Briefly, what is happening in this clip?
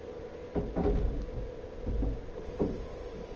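Onion being rubbed on a metal hand grater: a series of short, irregular rasping strokes.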